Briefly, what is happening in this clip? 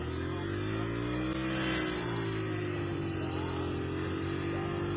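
Kentoya Trigger 125 dirt bike's single-cylinder engine revving hard while the rear wheel spins in grass.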